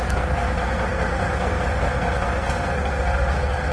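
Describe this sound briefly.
Diesel locomotive idling with a steady low rumble.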